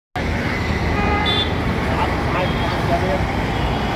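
Outdoor street ambience: a steady wash of road traffic noise with indistinct voices, and a brief high tone about one and a half seconds in.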